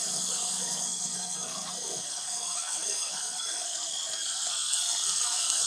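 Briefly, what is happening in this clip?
Cicadas calling in chorus, a steady high-pitched buzz.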